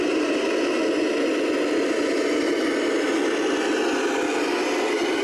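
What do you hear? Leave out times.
Amateur radio receiver hissing with steady static, with no voice coming through: the ISS downlink signal is too weak to be heard under difficult reception conditions.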